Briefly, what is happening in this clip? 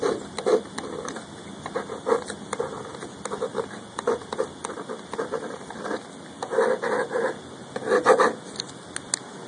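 Gel pen writing on waterproof paper over a notepad: a quick, irregular run of short pen strokes.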